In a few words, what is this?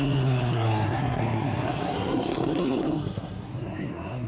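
vehicle engine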